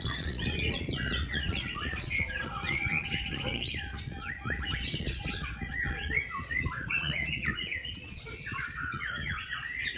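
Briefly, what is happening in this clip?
White-rumped shamas singing in contest cages: a dense, fast run of varied chirps, trills and whistles, with songs overlapping throughout.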